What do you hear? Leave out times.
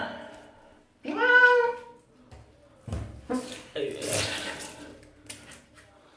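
A wet tuxedo cat meowing over and over while being bathed.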